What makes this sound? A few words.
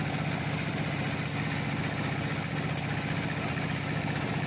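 bandsaw mill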